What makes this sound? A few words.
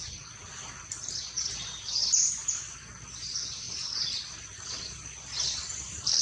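bird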